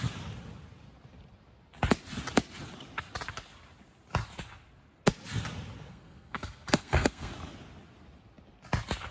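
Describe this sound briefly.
Fireworks finale barrage: sharp bangs bursting in rapid, irregular succession over a continuous low rumble of booms.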